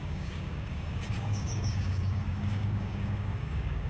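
Steady low hum of a running motor, with a short run of faint high chirps about one and a half seconds in.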